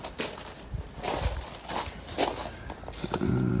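Footsteps, irregular short steps and knocks, as the camera operator moves along the side of the motorhome; a short voiced hum comes in near the end.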